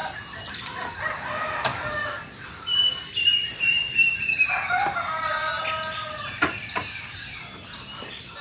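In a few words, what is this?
cuckoo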